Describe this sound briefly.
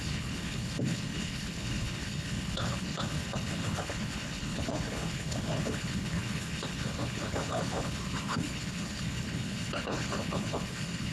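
Knife and fork clicking and scraping against a small cast-iron skillet while cutting into a stuffed bratwurst: irregular short taps, over a steady faint hiss.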